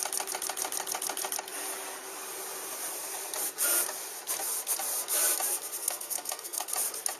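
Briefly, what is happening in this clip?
Graphtec CE-5000 cutting plotter drawing with a ballpoint pen: its motors drive the pen carriage and paper in a rapid, rhythmic mechanical chatter.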